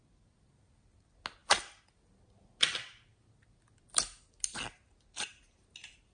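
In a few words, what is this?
slime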